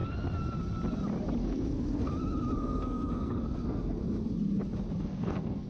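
Bolliger & Mabillard wing coaster train running at speed, a steady rush of wind and track rumble on the ride camera. Riders scream twice, long held high screams near the start and about two seconds in, and a few sharp knocks sound near the end.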